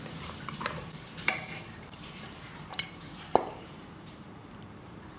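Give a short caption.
A steel ladle clinking and scraping against the sides of a pressure cooker and a ceramic bowl as meat in thick gravy is served out: about a dozen sharp metallic clinks at irregular intervals.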